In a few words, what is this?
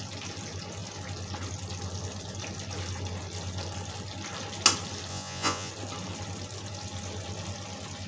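frying food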